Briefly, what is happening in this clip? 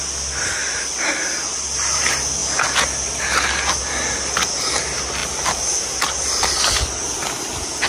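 Footsteps on a dry, stony dirt path, irregular steps scuffing over loose earth and stones, with a steady high insect buzz underneath.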